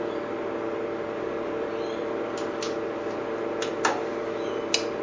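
Steady hum of the cooling fan in a Tektronix TM5006 test-equipment mainframe, with a few sharp clicks in the second half as the bench supply's front-panel controls are worked.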